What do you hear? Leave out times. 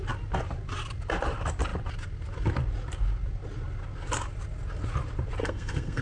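Hands working cardboard pieces: scattered light taps and clicks, a few sharper ones, over a steady low hum.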